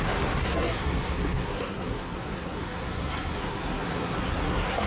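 Wind buffeting the microphone over a steady wash of surf breaking on the beach.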